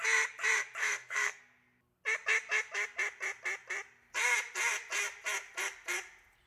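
Duck call blown in a fast chop-chop cadence: four runs of short, clipped quacks at about five a second, with brief pauses between runs, over a faint low hum.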